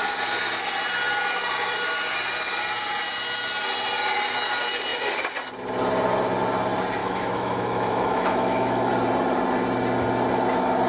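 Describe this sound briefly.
Ryobi benchtop bandsaw running and cutting Kydex thermoplastic sheet, the blade rasping steadily through the plastic over the motor hum.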